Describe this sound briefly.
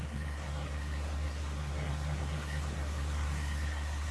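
Ford 302 V8 with a four-barrel carburettor and headers idling steadily, heard at the open hood.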